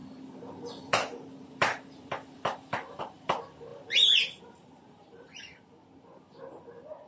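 Pet cockatiel calling: a quick run of about seven sharp taps, then one loud short chirp about four seconds in and a softer chirp about a second later.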